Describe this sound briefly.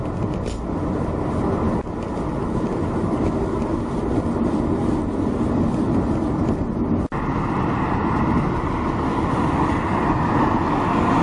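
Car interior ride noise.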